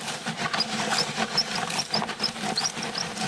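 Sand spilling from a Tonka Steel toy cement mixer and pattering down its plastic chute, with dense rapid ticking over a continuous buzzing, engine-like drone.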